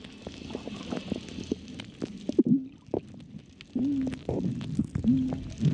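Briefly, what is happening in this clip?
Underwater sound picked up by a submerged camera.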